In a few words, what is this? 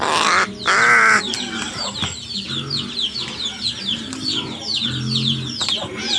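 crow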